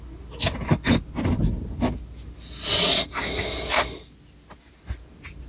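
Small plastic parts and hand tools being handled on a workbench: a few light clicks and taps, a short scraping rustle about two and a half seconds in, and one more sharp tap just after.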